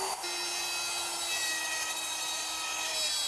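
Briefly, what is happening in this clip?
Router cutting dovetails in an oak board held in a dovetail jig: a steady motor whine with the hiss of the bit in the wood.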